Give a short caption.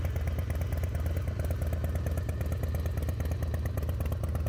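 The 2000 Harley-Davidson Night Train's Twin Cam 88B V-twin idling steadily, its exhaust pulsing evenly.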